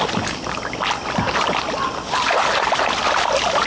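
Lake water splashing and sloshing as a person swims and wades, with a few short splashes about a second in and again near the three-second mark.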